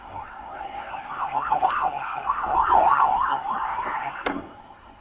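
Emergency vehicle siren on a fast yelp, its pitch rising and falling about four times a second, growing louder and then cutting off with a sharp click near the end.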